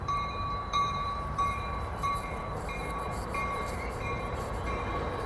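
A train's warning bell ringing steadily, about one and a half strokes a second, over the low rumble of a Trinity Railway Express commuter train pulling into the station.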